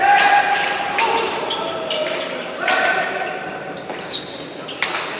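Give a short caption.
A hard pelota ball is struck by bare hands and hits the walls of an echoing indoor court, making repeated sharp thuds spread through a rally.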